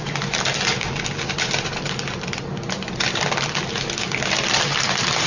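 Small zip-lock plastic bags of round diamond-painting drills handled between the fingers: a dense, irregular patter of tiny clicks as the beads shift inside, with soft crinkling of the plastic.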